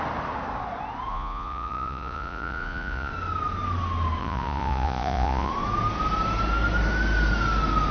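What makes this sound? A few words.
siren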